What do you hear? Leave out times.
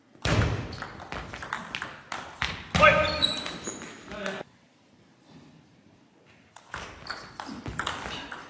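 Table tennis rallies: the celluloid-plastic ball clicks sharply off rubber-faced rackets and bounces on the table in quick strings of taps with short pauses between points.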